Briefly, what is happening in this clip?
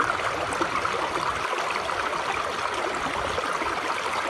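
Shallow stream rushing and splashing over rocks, close by: a steady, even rush of water.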